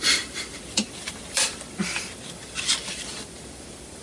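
A few light clicks and knocks from a drink bottle and mug being handled and set down. The loudest is a single sharp click about one and a half seconds in.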